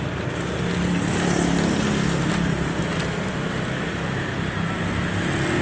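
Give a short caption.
Motor traffic passing by, swelling and fading.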